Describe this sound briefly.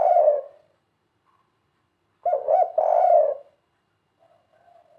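Spotted dove cooing its three-beat 'kuk 3' call.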